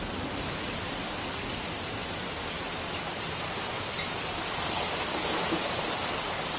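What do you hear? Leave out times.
Rain falling steadily in a thunderstorm, an even hiss with a few sharp taps.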